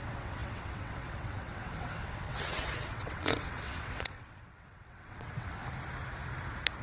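Wind buffeting the microphone in a low, uneven rumble that eases off briefly about four and a half seconds in, with two short hissy gusts.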